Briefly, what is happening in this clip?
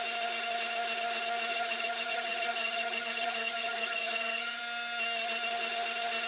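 Hydraulic forging press running with a steady hum, its flat dies squeezing a hot Damascus billet to draw it out.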